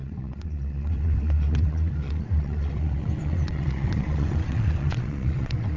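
Low, steady engine and road rumble of a moving vehicle heard from inside its cabin, with a few sharp rattling clicks.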